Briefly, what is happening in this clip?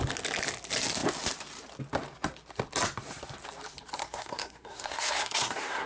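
Plastic wrap and foil card packs crinkling and tearing as a trading-card box is unwrapped and its packs handled: irregular crackles and rustles.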